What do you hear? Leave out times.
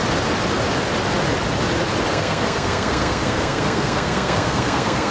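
Fast-flowing river water rushing steadily, an even unbroken noise.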